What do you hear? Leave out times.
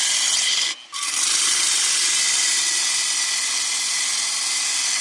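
Electric core drill with a 5-inch core bit cutting through a concrete block wall: a steady, high whining grind.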